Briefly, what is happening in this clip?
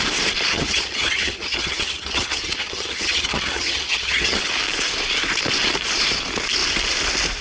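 Snow crunching under a hiker's steps, an irregular crackle throughout.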